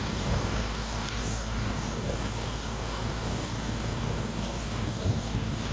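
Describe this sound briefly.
Borewell drilling rig's engine and air compressor running steadily, with a constant rushing hiss.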